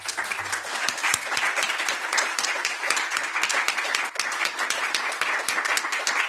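Audience applauding, with many individual hand claps standing out.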